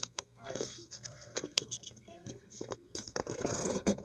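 A sheet of origami paper being handled, folded and creased by hand: irregular crisp clicks and short papery rustles as fingers slide along the crease.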